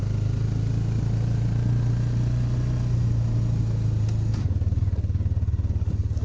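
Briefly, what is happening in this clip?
Quad bike engine running at a steady low speed over a rough dirt track.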